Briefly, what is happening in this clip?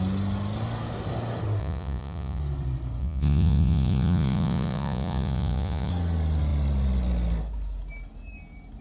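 UAZ 469 off-roader's engine revving up and down under load as it climbs in a gully, the revs repeatedly rising and falling.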